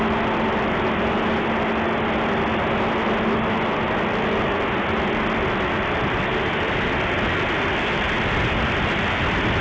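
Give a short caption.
TECO corn dryer running: a loud, steady rushing roar.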